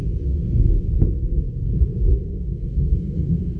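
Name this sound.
thunder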